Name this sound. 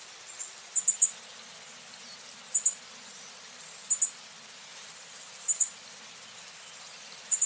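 northern cardinal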